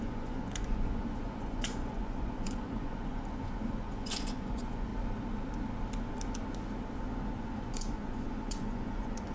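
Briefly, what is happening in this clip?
Scattered small metallic clicks and taps of a precision screwdriver working tiny screws out of an iPhone 6 Plus logic board, over a steady background hum.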